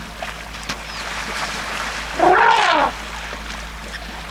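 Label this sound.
elephant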